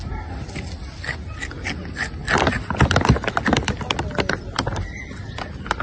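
Crinkling of a plastic snack bag of potato sticks being handled: a dense burst of sharp crackles about two and a half seconds in, thinning to scattered crackles afterwards.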